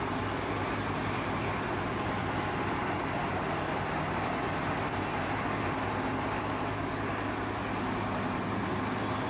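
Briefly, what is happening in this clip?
Stationary single-cylinder diesel engine running steadily with a fast even beat, driving a coal crusher and its conveyor belt through a flat drive belt.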